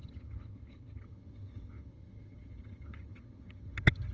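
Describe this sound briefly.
Skis hissing through deep powder snow in patches, with irregular sharp knocks and clatter and a low rumble of wind and vibration on a head-mounted camera.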